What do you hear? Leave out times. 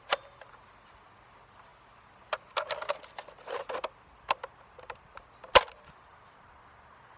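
Nerf Recon CS-6 blaster being worked.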